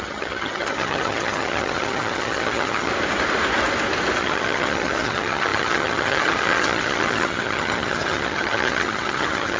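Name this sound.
rain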